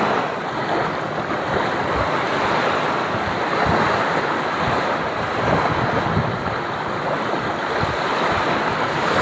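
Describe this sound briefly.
Small waves breaking and washing up on a sandy beach.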